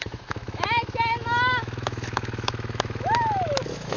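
Dirt bike engine running steadily, its firing pulses heard throughout, while a person's voice calls out twice over it.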